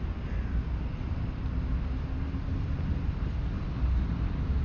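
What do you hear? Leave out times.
Steady low rumble of wind buffeting the microphone over distant road traffic, with faint voices of passers-by.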